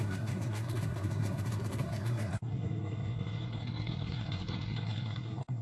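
Yamaha RD250C air-cooled two-stroke twin running, heard as a series of short clips joined by abrupt cuts. First the engine runs just after its first start following a top-end rebuild. After the cut about two and a half seconds in, a duller, more muffled clip has the engine idling before the rebuild.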